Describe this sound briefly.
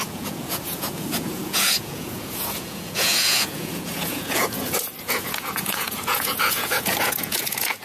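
A dog panting and sniffing as it paws and noses among the stones of a rock wall, with scraping and many short sharp knocks of rocks being shifted.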